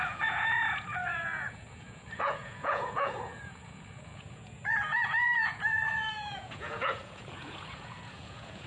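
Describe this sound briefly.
Roosters crowing several times, with short sharp sounds between the calls.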